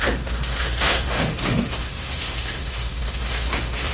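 Rustling and crinkling of sterile medical packaging in irregular bursts, loudest about a second in, as a Foley catheter's peel-open wrapper is handled and the catheter is drawn out. A low steady hum runs underneath.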